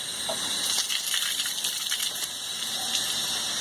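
Water pouring steadily from a fish-cleaning table's drain and splashing on wet ground.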